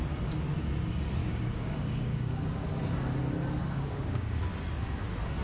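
Steady road traffic: vehicle engines running with a continuous low hum.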